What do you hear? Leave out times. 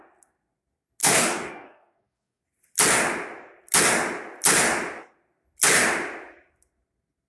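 Six shots from an H&R Model 923 .22 LR revolver at an uneven pace, each a sharp crack with a short ringing tail.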